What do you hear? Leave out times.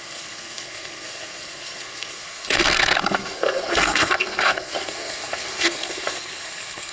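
Underwater water noise heard through a camera housing.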